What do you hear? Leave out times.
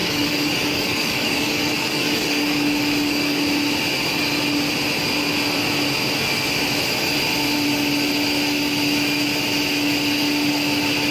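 Cast stretch film production line running: a steady machine hum of motors and blowers with one constant tone.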